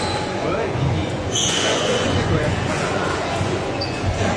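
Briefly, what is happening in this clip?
A squash rally.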